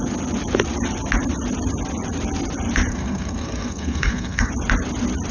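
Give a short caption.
Guinea pig biting and chewing crisp lettuce leaves: a handful of short, sharp crunches.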